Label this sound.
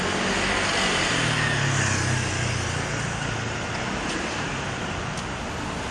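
vehicle engine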